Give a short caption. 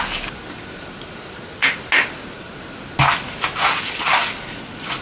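Squeeze bottle of red chili-pepper paste squirting and squelching onto cooked noodles in a glass bowl.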